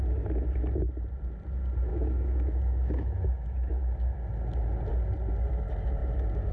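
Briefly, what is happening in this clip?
Steady underwater rumble of water rushing past a towed camera housing, with the continuous hum of the towing boat's motor carried through the water.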